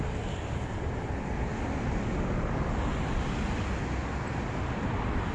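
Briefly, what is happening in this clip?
Steady hiss of passing road traffic with wind on the microphone.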